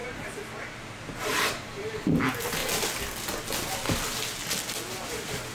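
Hands handling and unwrapping a plastic-wrapped trading-card hobby box. There is a rustle of wrap about a second in, then a sharp knock on the cardboard box, the loudest sound, followed by lighter taps and crinkles.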